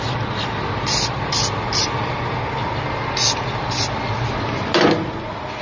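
Aerosol can of penetrating oil sprayed in several short hissing bursts onto a seized blower shaft and plastic driven pulley, to free the pulley from the shaft. A single sharp knock comes near the end, over a steady low hum.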